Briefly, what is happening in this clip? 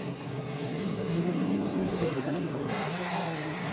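Several racing saloon car engines running and revving, their pitch rising and falling as they change speed.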